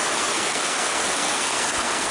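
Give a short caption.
Small stream cascading down a steep rocky channel, a steady rushing and splashing of water over stones.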